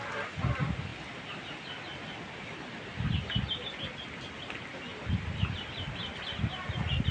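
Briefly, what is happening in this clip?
Chickens clucking and calling.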